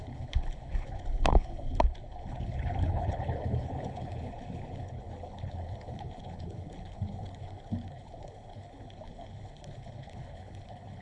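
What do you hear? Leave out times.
Underwater sound picked up by a camera in a waterproof housing.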